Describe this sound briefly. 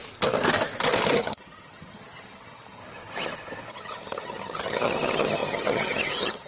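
Scale RC crawler's electric motor and gearbox whining unevenly as it is driven up a steep dirt bank.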